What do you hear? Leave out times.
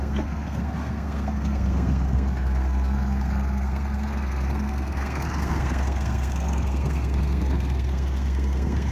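Diesel engines of a Hyundai hydraulic excavator and a farm tractor running steadily at close range, a loud low drone, while the excavator digs and loads soil. Brief clatters come through a few times.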